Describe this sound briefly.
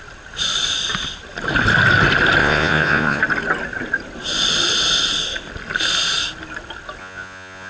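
Scuba diver breathing through a regulator underwater: short hissing inhalations alternate with longer, louder rumbling bursts of exhaled bubbles, about four slow breaths.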